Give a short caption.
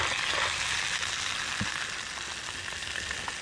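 Two whole whitefish frying in hot oil in a pan on a camping spirit stove.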